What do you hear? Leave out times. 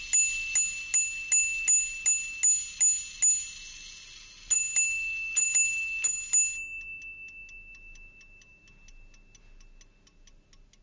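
A steady whirring hiss stops abruptly.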